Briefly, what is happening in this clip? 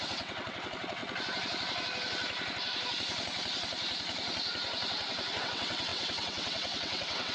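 Engine-driven circular saw bench ripping sengon (albasia) wood into rafters: the saw's high cutting noise rides over the steady running of its stationary engine.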